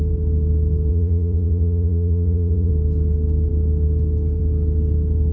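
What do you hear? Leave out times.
Cabin noise inside an Airbus A220-300 taxiing with its engines at idle: a steady low rumble with a steady hum.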